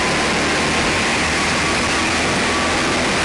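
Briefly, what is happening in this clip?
Go-kart engine running under throttle, heard from a camera mounted on the kart, loud and near clipping, with its pitch gliding slowly up and down as the kart is driven through the corners and onto a straight.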